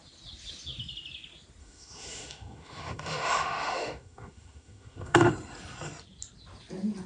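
Kitchen knife sawing through eel on a wooden cutting board, a faint scraping, with a sharp knock of the blade on the board about five and a half seconds in.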